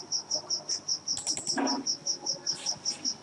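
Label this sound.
cricket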